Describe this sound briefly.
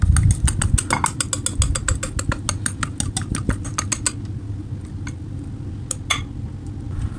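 Baking paper crinkling and crackling in a baking pan.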